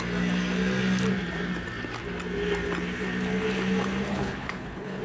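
Close-miked chewing of a soft bread roll with sausage, wet mouth clicks and squelches, over a low humming tone that shifts pitch every second or so.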